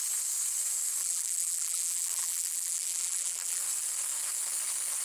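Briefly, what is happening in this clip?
A few sharp metal knocks over a steady background hum as steel bracket parts are set in place.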